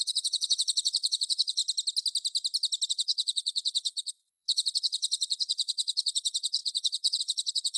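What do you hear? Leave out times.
Crested jay (cililin) giving its high-pitched rattling call, a long, rapid run of evenly repeated notes.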